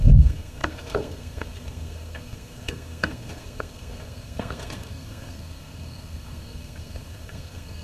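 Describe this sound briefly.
Hand tool work on a bolt in a truck's clutch housing: a socket on a long extension clicking and clanking against metal.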